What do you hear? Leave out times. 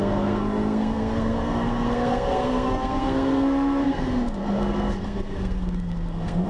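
Honda Integra Type R DC2's 1.8-litre four-cylinder VTEC engine, heard from inside the cabin, pulling hard with the revs climbing high.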